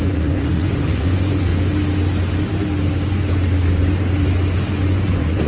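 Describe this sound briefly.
Heavy diesel engine of a tracked excavator running steadily with a deep hum, over the rush of meltwater flowing across the road.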